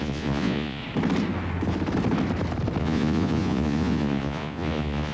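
Sustained automatic-rifle and machine-gun fire, many rapid shots overlapping, with brief lulls about half a second in and again near the end.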